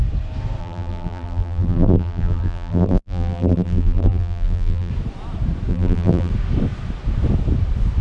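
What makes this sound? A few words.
wind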